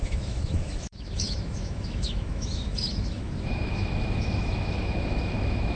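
Steady low background noise with faint, scattered bird chirps. It drops out briefly about a second in, a thin steady tone joins about three and a half seconds in, and the sound cuts off suddenly at the end.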